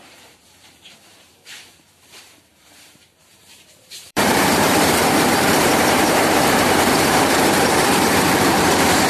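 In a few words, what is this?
paddy thresher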